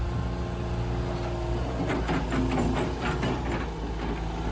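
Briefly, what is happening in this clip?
Hyundai HX140 crawler excavator's diesel engine running steadily under a shifting hydraulic whine as the boom and arm are worked, with scattered metallic knocks and clanks.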